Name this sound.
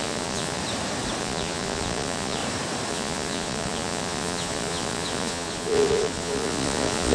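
phone ringback tone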